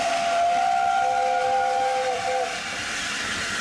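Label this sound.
steam whistle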